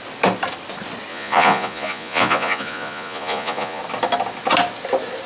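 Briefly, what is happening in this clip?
Sharp, irregular clicks and knocks of a RAM stick being unlatched and pulled from its motherboard slot in an open desktop PC case, about half a dozen in all.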